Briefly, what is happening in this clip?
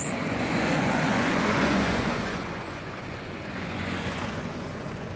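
Highway traffic: vehicles, motorcycles among them, passing close by one after another, each rising and fading, over a steady background hum.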